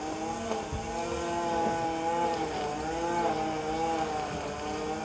Halesworth market town; sounds of summer through the attic skylight - Rural loud, strimmer at work